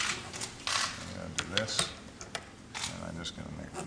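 Pen scratching across paper as a bill is signed, with a run of quick, sharp clicks in the middle and low murmuring voices.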